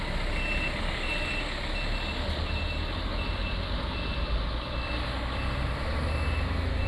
Fuxing Rd., Jinhu Township - next to the station
next to the station, Aircraft flying through, Traffic Sound
金門縣 (Kinmen), 福建省, Mainland - Taiwan Border, 4 November